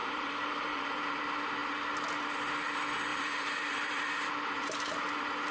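Hydraulic pump of a 1/14-scale RC Volvo excavator whining steadily as the boom and bucket work. About five seconds in come a few sharp clatters as stones drop from the bucket into the RC dump truck's bed.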